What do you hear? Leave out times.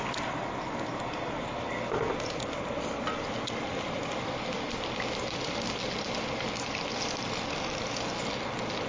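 Baigan (eggplant) frying in hot oil: a steady sizzling hiss with scattered small crackles and pops.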